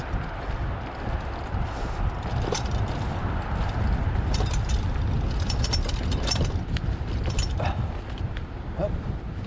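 Mountain bike rolling fast down a dirt singletrack over dry leaves, with a steady wind rumble on the body-mounted camera's microphone, tyre noise and frequent clicks and rattles from the bike over bumps.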